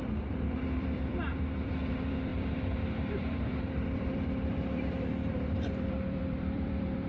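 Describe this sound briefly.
Steady road and engine noise inside a moving road vehicle at speed, with a constant drone under it.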